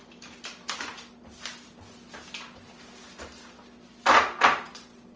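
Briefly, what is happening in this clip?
Glossy paper flyers being shuffled like cards and dealt onto a wooden table: a string of short paper rustles and light slaps.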